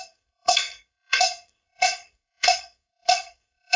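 Cowbell struck with a wooden drumstick in a steady beat, about three strikes every two seconds, each strike ringing briefly.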